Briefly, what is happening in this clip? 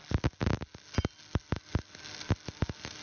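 Stick-welding arc crackling on a steel hydraulic cylinder joint: a steady sizzle broken by many sharp, irregular pops as the electrode lays the weld bead.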